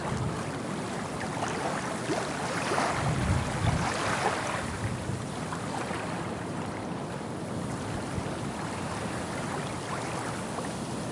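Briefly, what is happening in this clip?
Soft ocean waves rolling in and washing up on a beach.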